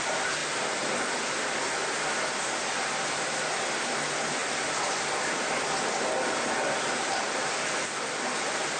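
Steady light rain falling on a cruise ship's mostly metal cabin balcony, the patter rattling around the metal, a little different from rain on a tin roof.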